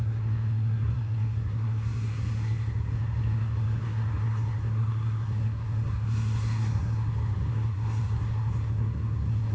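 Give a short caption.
Diesel freight locomotive engine working hard at high throttle as it climbs a grade, a steady low drone that grows louder as it approaches.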